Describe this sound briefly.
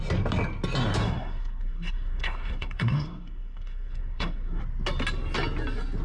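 Pieces of scrap metal clanking and clinking together as they are handled and loaded onto a scrap load.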